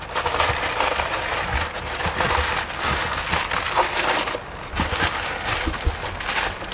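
Cardboard box being shifted and plastic grocery packaging rustling and crinkling as it is unpacked by hand, a steady irregular crackle with a brief lull about four and a half seconds in.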